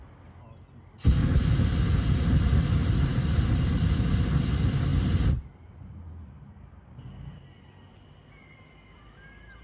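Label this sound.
balloon burner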